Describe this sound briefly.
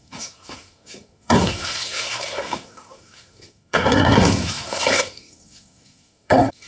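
Water poured and splashing into an aluminium pressure cooker full of chopped onions, tomatoes and spices, in a few separate spells.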